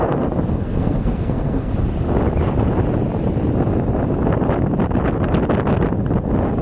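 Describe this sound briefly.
Strong monsoon wind buffeting a smartphone's microphone: loud, steady wind noise, with surf breaking on the shore beneath it.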